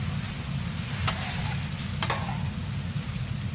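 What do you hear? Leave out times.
Beaten egg sizzling in oil on a steel flat-top griddle over a steady low hum.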